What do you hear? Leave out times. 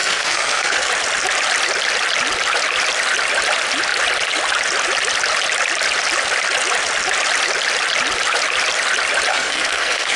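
Aquarium bubbles rising and popping in a steady, unbroken stream of many tiny pops.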